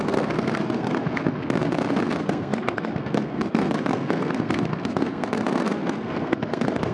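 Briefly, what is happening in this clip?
Aerial fireworks going off in an unbroken barrage: shell bursts and crackle follow one another so closely that there are no pauses between them.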